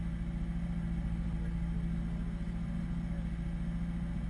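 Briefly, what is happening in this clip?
Rally Miata's engine idling steadily at constant revs.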